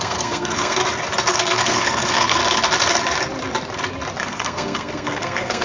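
Toy plastic pickup truck dragged on a string over dirt and pebbles, its plastic wheels and body rattling and scraping in a steady crackle.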